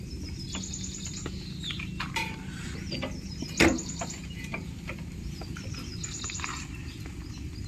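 A bird calling repeatedly: a short, fast, high trill every two to three seconds. Underneath are light clicks and one sharp knock about three and a half seconds in, from the V-belt being worked by hand onto the tiller's pulleys.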